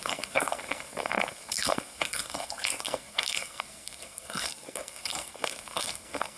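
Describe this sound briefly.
A person chewing and biting into pizza close to the microphone.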